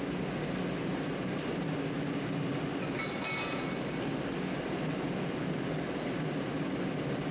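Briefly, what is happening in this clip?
Steady, unchanging rumble of a train standing at a platform.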